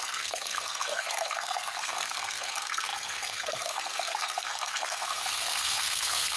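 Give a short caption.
Shallow creek water trickling and splashing over layered shale ledges in small cascades, close to the water.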